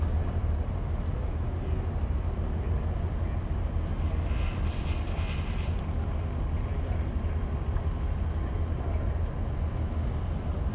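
Steady outdoor background noise: a low rumble under an even hiss, with a short brighter hiss a little past the middle.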